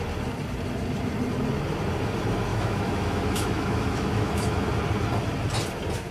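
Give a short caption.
Isuzu Erga Mio city bus's inline-six diesel engine heard from inside the cabin as the bus drives along, a steady low engine hum with road noise.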